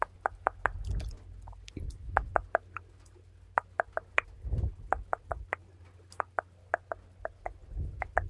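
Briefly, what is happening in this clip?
Close-miked 'tuk tuk' ASMR mouth sounds.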